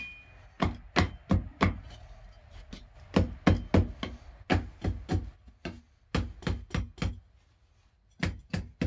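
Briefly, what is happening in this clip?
Mallet blows on a tomahawk's wooden handle, driving the forged head down onto it: a long series of sharp knocks in quick runs of several blows with short pauses between, a few of them with a faint metallic ring.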